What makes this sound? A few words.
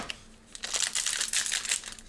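packaging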